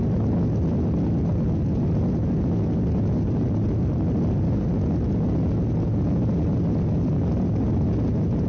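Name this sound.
jet airliner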